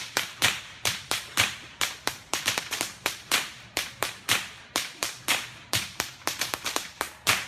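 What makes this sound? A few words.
whip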